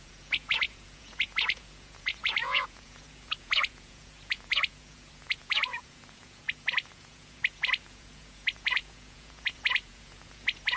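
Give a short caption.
Quail calling.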